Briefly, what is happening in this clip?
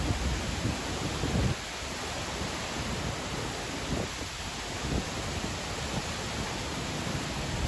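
A tall waterfall in heavy flow plunging into its pool: a loud, steady rush of water, with a low rumble that swells and dips.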